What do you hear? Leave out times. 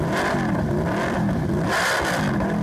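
Aprilia RSV4's V4 engine revved repeatedly at a standstill through an aftermarket short carbon-fibre slip-on exhaust.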